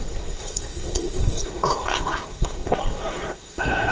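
A ring of metal hex keys clinking and rattling as they are handled and sorted through, with a few sharp clicks about two seconds in.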